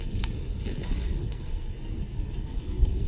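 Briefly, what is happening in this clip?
Wind buffeting the camera microphone.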